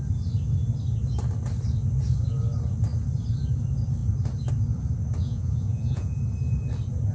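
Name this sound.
bird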